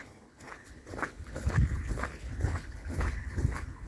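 Footsteps of a person walking on a sandy dirt path, irregular soft thuds starting about a second in.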